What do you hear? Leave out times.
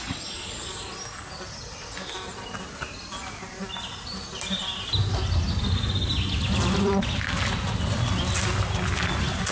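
Footsteps of a hiker climbing rocky forest steps: irregular boot scuffs and knocks on stone and earth.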